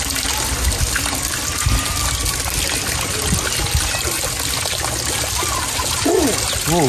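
Water pouring steadily, with a low rumble and a few soft thumps. Two short rising-and-falling calls come near the end.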